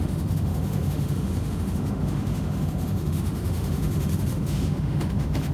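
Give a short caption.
Pencil scratching on sketchbook paper in many short, quick shading strokes, over a steady low hum.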